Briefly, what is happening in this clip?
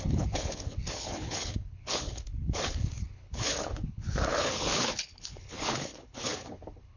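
Fingers raking and pushing wet, washed sapphire gravel across a flat sorting table, the small stones scraping and rattling against the surface in short, irregular strokes. This is the hand-sorting stage of the wash, where the gravel is searched for sapphires.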